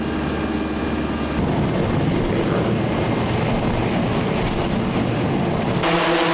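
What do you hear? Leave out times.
Eurocopter X3 compound helicopter running, its turbine engines, main rotor and side propellers making a steady droning whine with a strong low hum. Several separate takes follow one another.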